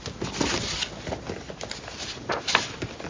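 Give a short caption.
Picture-book pages being handled and turned.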